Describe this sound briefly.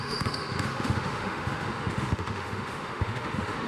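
A basketball being dribbled on a gym floor, with repeated thumps of the ball and players' footfalls and short sneaker squeaks.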